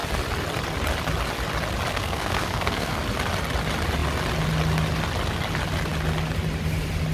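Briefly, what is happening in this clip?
Heavy rain pouring down on a city street, a dense steady hiss with traffic rumbling underneath.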